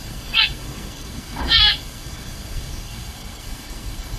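Two short, high-pitched animal calls: a brief one about half a second in and a longer, slightly rising one about one and a half seconds in, over a faint low hum.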